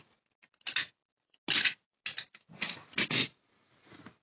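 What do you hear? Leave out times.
Utility knife cutting through a linoleum patch and the flooring beneath it in short, separate strokes, each a brief scratch or click.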